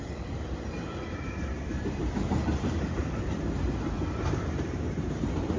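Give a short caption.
Enclosed autorack freight cars of a CSX train rolling past, their steel wheels running steadily on the rails, with a faint high wheel squeal now and then.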